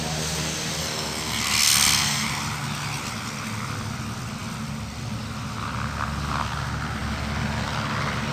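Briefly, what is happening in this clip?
Twin turboprop engines of a Beechcraft King Air running at ground idle while it taxis, a steady hum of several held tones.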